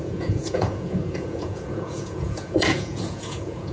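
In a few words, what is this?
handling sounds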